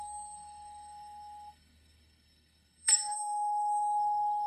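Aluminum tuning fork ringing with one clear, steady mid-pitched tone and a faint high overtone. The ring stops abruptly a little under two seconds in, and after a short silence the fork is struck again about three seconds in and rings on loudly.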